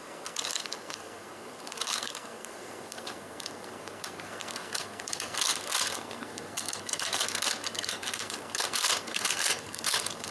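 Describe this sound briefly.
V-Cube 5x5x5 puzzle cube being turned by hand: its plastic layers clicking as they rotate.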